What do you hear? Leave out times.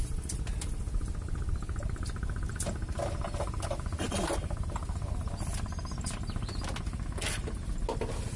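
Steady low rumble of wind on the microphone, with scattered short squeaks and clicks as fishing rods are handled on a fishing raft.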